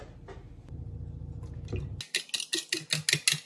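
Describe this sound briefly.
Kitchen work sounds.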